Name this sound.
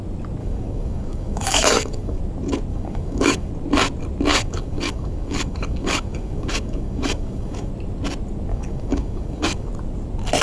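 chewing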